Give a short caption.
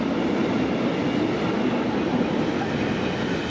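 Intermodal container freight train passing close by, its wagons' wheels rolling over the rails in a loud, steady rumble.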